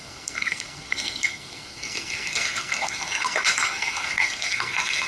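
Slotted spoon stirring salt and sugar into a brine of water and vinegar in a pot to dissolve it: light clinks and scraping against the pot with swishing liquid, sparse at first and busier from about halfway in, with one sharp clink near the end.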